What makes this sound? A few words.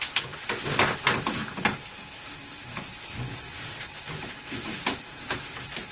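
handling noise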